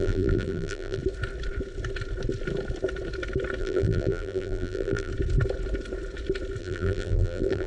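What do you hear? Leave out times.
Water gurgling and sloshing, with a low rumble, a steady hum and many scattered small clicks.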